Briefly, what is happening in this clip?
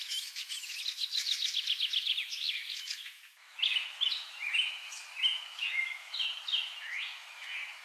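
Birds chirping and singing.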